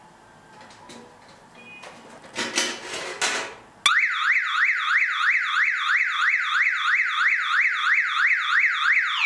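Car alarm siren of a wireless alarm kit going off about four seconds in: fast repeating rising whoops, about three a second, that stop just before the end. Before it, a short rustle.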